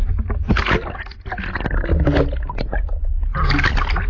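Sea water splashing and gurgling around a handheld action camera as it dips under the surface and comes back up, with a burst of splashes about a second in and another near the end, over a steady low rumble.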